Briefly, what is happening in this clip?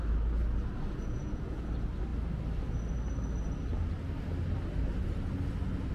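City street traffic: a steady rumble of vehicles on the road.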